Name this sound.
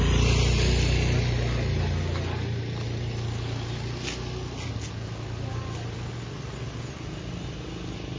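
vehicle engine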